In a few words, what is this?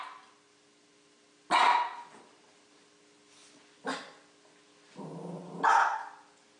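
dog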